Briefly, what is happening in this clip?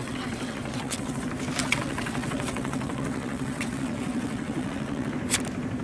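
A motor running steadily: a low hum with a fast, even pulse. A few sharp clicks are scattered through it.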